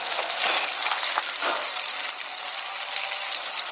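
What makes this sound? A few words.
frying fish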